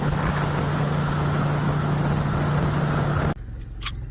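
Motorboat engine running at speed with wind and rushing wake water, loud with a steady low hum; about three and a half seconds in the sound drops suddenly to a quieter, steady engine hum.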